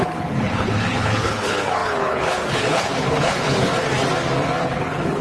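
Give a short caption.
Suzuki GSX-R1000 race bike's inline-four engine idling steadily.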